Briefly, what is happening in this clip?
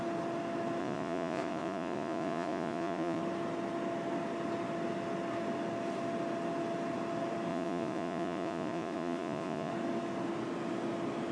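Steady mechanical drone of firefighting equipment running, with a constant hum throughout.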